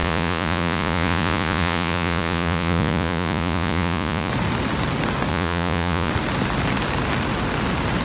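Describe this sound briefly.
Steady rain falling on wet paving and foliage, an even hiss throughout.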